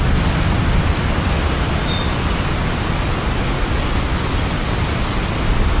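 Wind blowing over a wheat field: a steady rushing hiss with low, uneven rumbling from wind buffeting the microphone. A short high chirp comes about two seconds in and again near the end.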